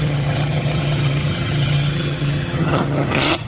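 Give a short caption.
Engines of off-road race vehicles (4x4s, a quad and a truck) revving and accelerating past on a dirt track, one after another.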